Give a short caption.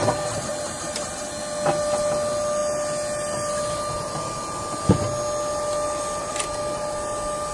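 Homemade hydraulic firewood splitter running with a steady whine from its motor and pump while the ram pushes a log through the splitting blades.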